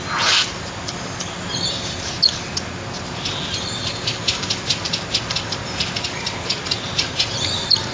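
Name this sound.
bowerbird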